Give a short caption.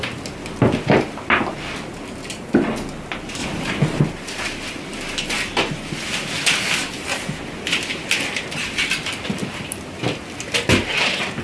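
Earthenware and kitchenware being handled and set down: scattered knocks and clinks, a few ringing briefly.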